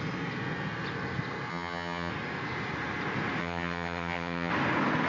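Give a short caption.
Light aircraft's propeller engine on a landing approach.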